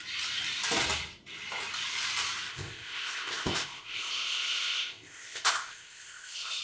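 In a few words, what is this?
toy car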